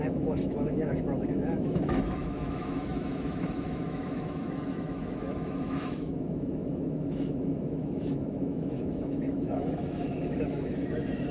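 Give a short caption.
Steady airliner cabin drone heard inside the aircraft lavatory, with two stretches of rushing hiss.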